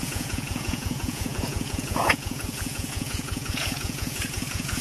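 Small single-cylinder engine of a two-wheel walking tractor idling with a steady, even chug. A brief louder sound comes about two seconds in.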